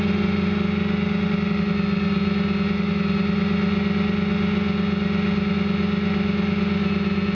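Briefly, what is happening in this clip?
DJI Phantom quadcopter's motors and propellers humming steadily in flight, heard loud and close from the camera mounted on the drone.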